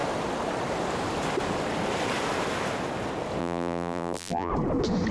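Steady rush of wind and sea surf. About four and a half seconds in, it cuts to a louder stretch of warbling, wavering sounds.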